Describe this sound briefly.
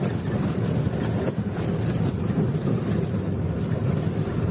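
Truck engine running steadily as the truck drives along.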